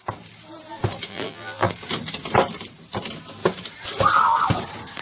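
Irregular knocks and slaps of hands against a wooden door, a fraction of a second to a second apart, over a steady high hiss. A short voice-like sound comes about four seconds in.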